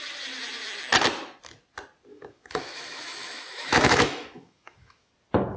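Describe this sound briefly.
Makita cordless impact driver driving screws into a plywood end plate.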